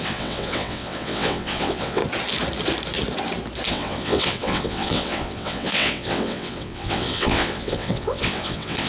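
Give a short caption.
Black plastic packing being crinkled and torn off a boxed parcel by hand, with irregular sharp crackles and knocks of the box being handled.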